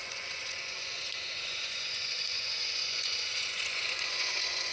hydrophone recording on Burgaz ada, Istanbul
trying a self made hydrophone on a visit to Burgaz Island
Gezinti Yolu Cd, Burgazada, Turkey, 22 February 2010